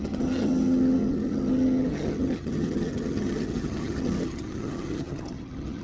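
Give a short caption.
Dirt bike engine running under load.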